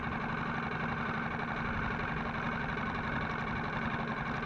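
Parsun F6 four-stroke outboard motor running steadily, pushing an inflatable boat along.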